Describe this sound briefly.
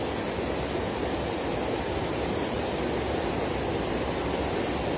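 A shallow, rocky stream flowing, a steady rush of water that does not change.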